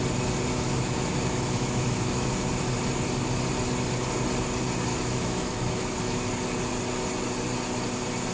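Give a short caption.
Garbage truck engine running steadily, a constant mechanical hum with a droning pitch.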